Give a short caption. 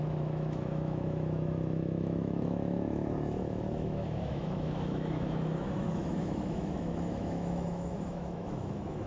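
A motor vehicle engine running steadily close by. Its pitch holds fairly level.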